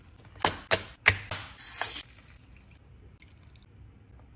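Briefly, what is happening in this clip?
Plastic and silicone ice cube trays being handled and set down on a counter, with liquid poured from a bottle and from a glass into the tray cells. There is a string of sharp taps and knocks, with splashing and trickling between them.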